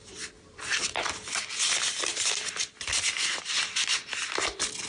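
Clear plastic zipper pouch and paper bank notes being handled, with irregular crinkling and rustling and a sharp click about a second in.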